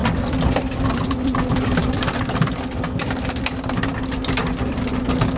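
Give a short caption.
Fishing boat's engine running steadily with a low hum, with scattered light knocks and clicks over it.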